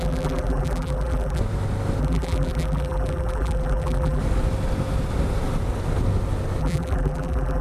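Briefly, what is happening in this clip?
Motorcycle riding along at a steady cruising speed: a continuous engine drone with a steady mid-pitched hum, under rushing wind noise on the camera's microphone.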